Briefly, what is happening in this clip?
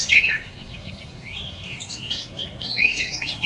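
A chorus of songbirds singing and chirping, with many overlapping calls and trills.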